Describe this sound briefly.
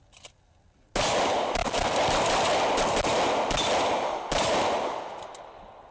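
Handgun fired in rapid strings, very loud close to the microphone, each shot ringing out.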